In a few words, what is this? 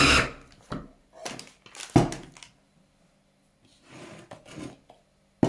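food processor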